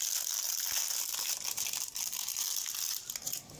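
Foil booster-pack wrapper crinkling and crackling as it is handled, dying away about three and a half seconds in.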